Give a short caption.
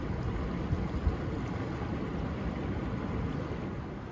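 Fast-flowing creek rushing over rock ledges, a steady dense rush of water.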